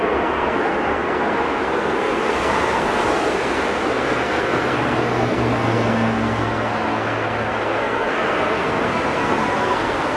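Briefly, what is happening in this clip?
Airbus A330-200 jet engines on the runway: the landing and rollout first.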